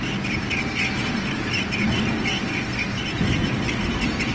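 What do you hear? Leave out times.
Metal lathe running with a cutting tool turning a bushing, chips coming off, over a steady low motor hum with an irregular high-pitched chatter from the cut.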